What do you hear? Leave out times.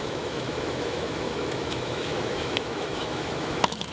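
Wood fire burning hard in a blower-fed homemade foundry furnace.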